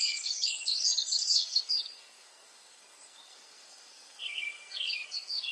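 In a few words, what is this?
bird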